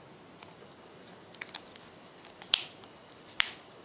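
A few light ticks, then two sharp plastic clicks about a second apart, as the charging-port flap of a Seidio Obex waterproof phone case is handled and snapped shut.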